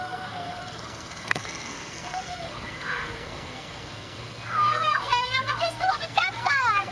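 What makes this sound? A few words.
voices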